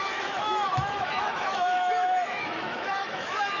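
Arena crowd murmur with several voices calling out from the bench, counting off the seconds of a free-throw routine, and one held call near the middle. A single thump about a second in.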